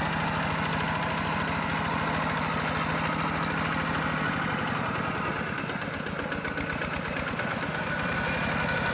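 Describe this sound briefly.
Kubota walk-behind two-wheel tractor's single-cylinder diesel engine running steadily under load as it pulls a disc plow through wet paddy soil.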